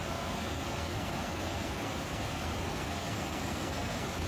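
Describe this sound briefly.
Jackson Falls, the cascades of the Wildcat River, rushing steadily: an even, unbroken wash of falling water.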